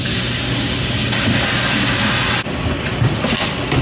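Kitchen tap running cold water over just-blanched cauliflower rice in a mesh strainer to shock it, then shut off abruptly. A few sharp clinks and knocks follow, one much louder than the rest, as the pot and strainer are handled.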